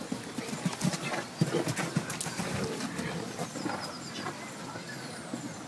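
Hoofbeats of a horse cantering on grass as it passes close by: a run of dull thuds, loudest from about a half to two and a half seconds in, then fading as it moves away.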